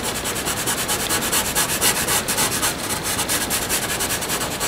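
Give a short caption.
Charcoal pencil scratching on paper in quick, faint back-and-forth shading strokes.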